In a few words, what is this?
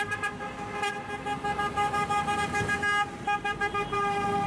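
car horn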